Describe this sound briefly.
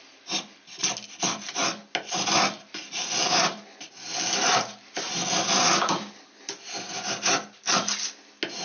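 Antique drawknife being pulled in repeated strokes across a block of wood, each stroke a dry scrape as the blade peels off a curled shaving.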